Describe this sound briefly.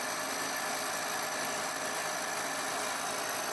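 Kearney & Trecker milling machine taking a face-mill pass across a cast iron straight edge casting: a steady, loud machine and cutting noise with high ringing tones that holds evenly throughout.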